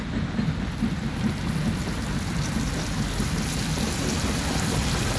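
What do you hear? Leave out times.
Spice paste sizzling and bubbling as it is sautéed in a pot on a portable gas stove and stirred with a wooden spatula: a steady crackling hiss.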